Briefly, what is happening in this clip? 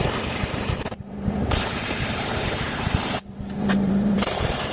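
Wire-feed welder arc on steel.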